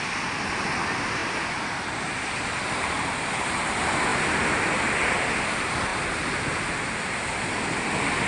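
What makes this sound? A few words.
ocean waves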